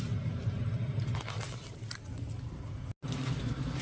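80% gas furnace running in heating mode: a steady low hum with a few faint clicks. The sound cuts out for a moment about three seconds in, then the hum returns.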